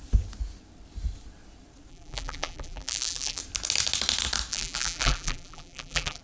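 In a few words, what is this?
plastic wrap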